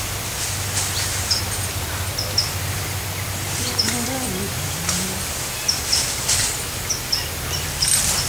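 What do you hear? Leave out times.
Yellow-chevroned parakeets giving short, shrill chirps, irregular and often in quick pairs or clusters, over a steady low hum and a row of faint high peeps.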